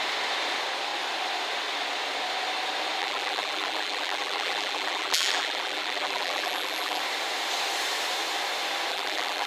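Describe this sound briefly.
2000 series and N2000 series diesel railcars running with a steady hum during coupling.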